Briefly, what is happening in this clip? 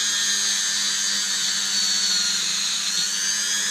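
Dremel rotary tool running at speed with a small wire brush, scouring a steel socket to clean it. A steady high whine that dips slightly in pitch a few times as the brush bears on the metal.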